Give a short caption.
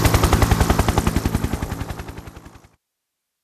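A long burst of machine-gun fire, played as the left-surround channel test.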